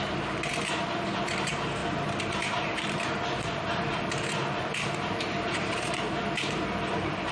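Hand peeler scraping the skin off a pointed gourd (parwal) in short, irregular strokes, over a steady low hum.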